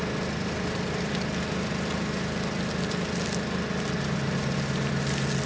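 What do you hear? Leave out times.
An engine running steadily.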